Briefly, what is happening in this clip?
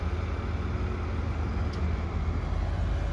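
Heavy diesel earthmoving machinery running, a deep steady engine hum that changes pitch and level a few times as the load changes.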